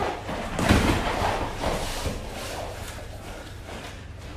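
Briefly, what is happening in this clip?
Kickboxing sparring.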